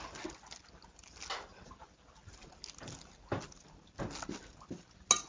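Thin plastic bag crinkling and a metal spoon scraping and tapping on a ceramic plate as fish paste is pressed flat into a patty, in short irregular bursts, with one sharp click near the end.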